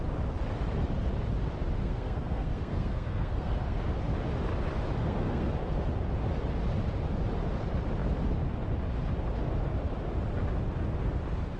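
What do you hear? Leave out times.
Wind buffeting the camera's microphone at skiing speed, a steady rumble over the hiss and scrape of skis running on tracked, packed snow.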